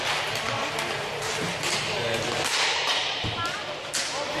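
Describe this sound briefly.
Inline hockey warm-up: repeated sharp cracks of sticks hitting pucks and of pucks striking the rink boards, coming at irregular intervals, each with a short echo in a large hall.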